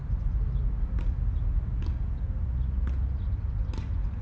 Athen, Palaio Faliro, Leof. Posidonos - beachball players
stereo beachball players at Leof. Posidonos
(Sony PCM D50, DPA4060)
Paleo Faliro, Greece, 6 April